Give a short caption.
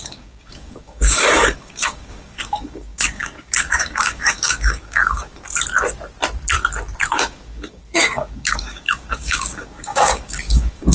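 Close-miked eating sounds: a person chewing and biting mouthfuls of khichuri (soft rice and lentils) eaten by hand, a rapid run of short clicks and smacks with the odd crunch.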